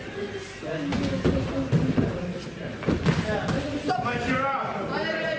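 Gloved punches and kicks landing in a sanda sparring bout: several sharp thuds around the middle, under men's voices calling out in the gym.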